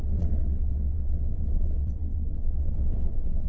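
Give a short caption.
Loud, steady low rumble of a vehicle driving on a dirt road, heard from inside the cab: engine and road noise.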